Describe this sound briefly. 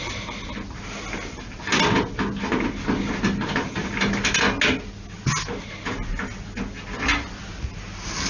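Screwdriver working screws out of the back of a steel micro ATX PC case: scattered clicks, scrapes and knocks of metal.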